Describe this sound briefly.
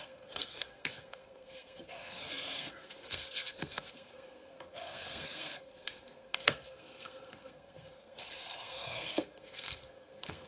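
Marker tip rubbing and scratching on paper as it is drawn around the edge of a round plastic tracer to outline circles.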